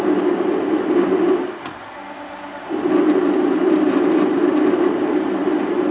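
Metal lathe single-point threading an 11 threads-per-inch thread in a mild steel pin: a steady loud drone through each cutting pass. It drops away just under one and a half seconds in, between passes, returns about a second later for the next pass and stops again near the end.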